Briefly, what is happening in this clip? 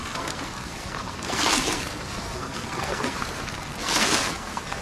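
Wind buffeting the microphone over running creek water.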